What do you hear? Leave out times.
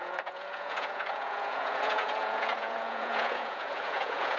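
Rally car engine at full effort, heard from inside the cabin, its pitch climbing and dropping back as it goes up through the gears. Constant clatter and knocks from stones and the rough dirt track hitting the car's underside.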